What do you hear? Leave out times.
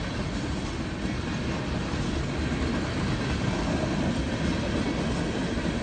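A freight train's loaded oil tank cars rolling past, steel wheels on the rails making a steady rumble with scattered clicks.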